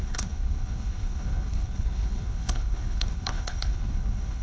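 Small sharp metal clicks of a snap ring and snap-ring pliers on the oil pump drive shaft of a Harley-Davidson Shovelhead gear case, as the ring is fitted into its groove. There is one click near the start, then a quick run of about five clicks around three seconds in, over a steady low hum.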